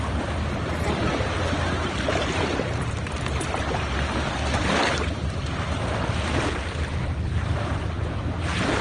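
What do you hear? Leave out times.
Lake water lapping and washing at a sandy shore, with wind rumbling on the microphone.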